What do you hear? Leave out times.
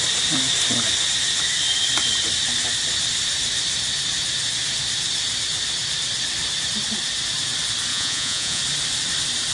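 Steady high-pitched insect chorus, the constant outdoor drone of cicadas or crickets.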